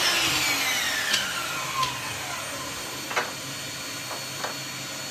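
A loud electric motor running in a workshop, its whine falling steadily in pitch as it slows, over a low steady hum, with a few light knocks.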